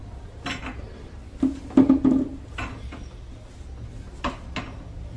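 Scattered metal clicks and clinks of a wrench working the top-mount nut of a front suspension strut, tightening it down over the compressed coil spring; the loudest cluster comes about two seconds in.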